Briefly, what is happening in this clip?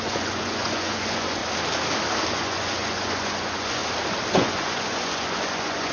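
Waves and choppy surf rushing and breaking in a rough inlet, with wind on the microphone.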